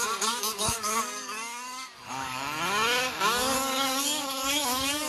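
Two-stroke petrol engines of 1/5-scale RC trucks revving up and down as they are driven, with a brief throttle lift about two seconds in and then a long climb in revs.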